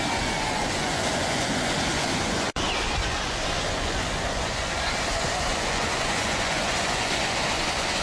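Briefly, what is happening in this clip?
Surf breaking and washing up a sandy beach: a steady rush of waves.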